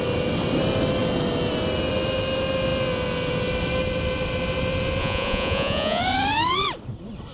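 FPV quadcopter's BotGrinder brushless motors whining steadily, then rising sharply in pitch as the throttle goes up about five and a half seconds in, and cutting off suddenly near the end, leaving a much quieter stretch.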